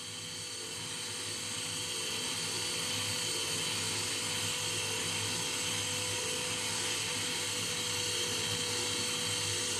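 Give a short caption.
Motor-driven miniature 4-cylinder DOHC model engine running.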